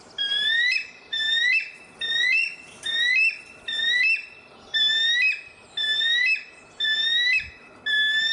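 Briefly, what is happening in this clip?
A kite calling.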